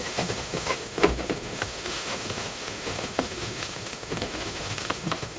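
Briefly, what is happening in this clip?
Mashed potato, fried onion and sweet corn sizzling steadily in hot oil in a karai, while a wooden spatula stirs and scrapes through it with many short clicks and scrapes.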